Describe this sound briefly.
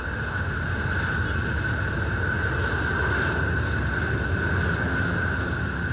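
Jet aircraft engine running.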